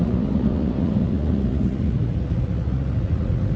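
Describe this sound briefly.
Belanger air cannon car-wash dryers blowing: a loud, steady roar with a low hum, heard from inside the car's cabin as it passes beneath them.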